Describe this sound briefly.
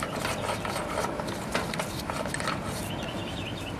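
Rubbing and light clicking as gloved hands handle the brass caps and fittings on an air-conditioner condenser's service valves, over a steady outdoor hiss.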